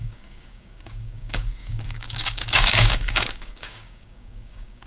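Trading cards being handled: a few soft clicks, then a rustling, crinkling burst from about two to three and a half seconds in as cards and wrapper are slid and shuffled in the hands.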